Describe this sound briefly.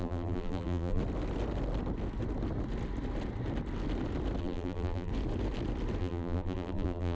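Steady rumble and rush of wind and road noise from travelling.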